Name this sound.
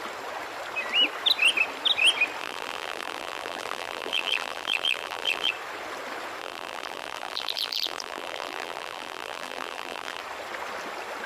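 bird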